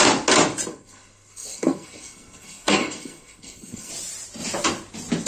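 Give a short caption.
Sharp knocks and clatters of laminate flooring work.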